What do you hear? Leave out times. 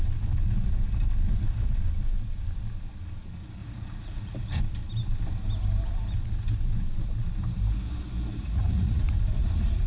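Renault Clio driving along a rough dirt trail, heard from a camera on its hood: a loud, steady low rumble of the car on the move.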